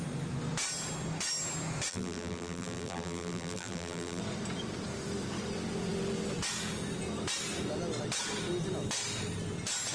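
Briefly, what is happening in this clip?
Workshop noise over a steady background hum.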